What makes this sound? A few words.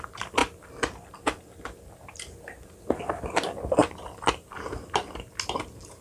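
chewing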